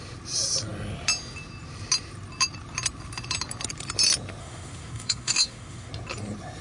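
Steel bow shackle clinking against an R-clip and a steel star picket as the shackle is fitted by hand: a scattered string of short, sharp metal clinks, the loudest a little past the middle.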